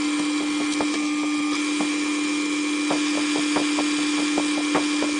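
Metal lathe spinning a brass piston blank while a centre drill in the tailstock bores into its end, played back sped up: a steady hum and whine with many small quick clicks.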